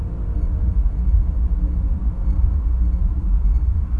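A deep, steady low rumble, with faint sustained tones lingering above it.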